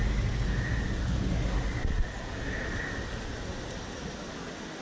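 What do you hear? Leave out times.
Outdoor theme-park ambience.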